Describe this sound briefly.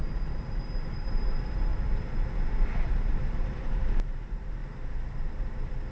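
Inside the Ripperton Mira electric car on the move, with a steady low road-and-tyre rumble.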